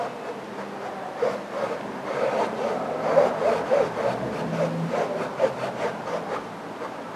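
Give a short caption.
Wet paintbrush making short, irregular strokes on a stretched canvas, a soft scratchy rubbing as acrylic paint is worked in.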